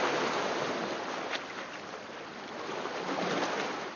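Steady rush of sea water and wind noise that swells and eases, fading out near the end.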